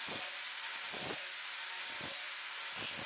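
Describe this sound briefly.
Electric angle grinder with a sanding disc polishing a steel tube.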